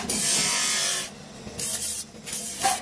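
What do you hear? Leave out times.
Steel trowel blade being ground on an abrasive sanding drum spun by an electric motor.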